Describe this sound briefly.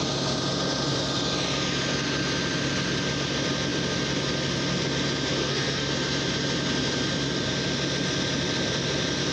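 Heavy truck's diesel engine held at steady high revs under load.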